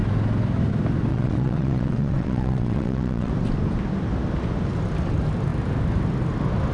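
Steady city traffic noise, cars running on the road around a cyclist, with a constant low rumble.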